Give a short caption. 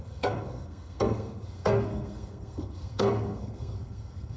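Five sharp metal clanks, each ringing briefly, as the steel grates and body of a hot charcoal grill are knocked and scraped during cleaning.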